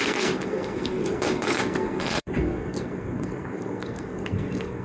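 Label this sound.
monkey eating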